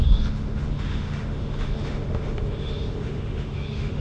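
Soft, faint taps of feet on a soccer ball being dribbled across grass. Short high bird chirps come about once a second, over a low wind rumble that is loudest in the first half-second.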